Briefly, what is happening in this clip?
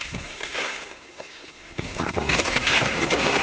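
Skis scraping and hissing across snow while turning through moguls, a swell of scraping with each turn, about a dozen in all, mixed with wind noise on the microphone.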